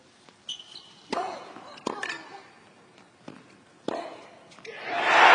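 Tennis rally: a few sharp racquet strikes on the ball, roughly a second apart, some followed by a player's short grunt. Crowd applause and cheering swell up near the end as the point is won with a backhand winner.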